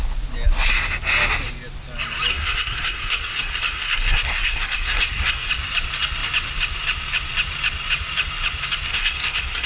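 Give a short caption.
A motorcycle's electric starter cranking its air-cooled 250 single-cylinder engine in long attempts after it ran out of fuel and was primed.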